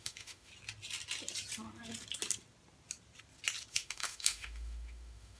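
Paper candy cup and wrapper crackling and rustling as a boxed chocolate is picked out and unwrapped by hand, in a run of quick, sharp crackles. A low rumble comes in near the end.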